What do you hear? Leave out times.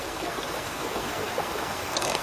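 Steady rush of shallow river water running over gravel, with a couple of faint clicks.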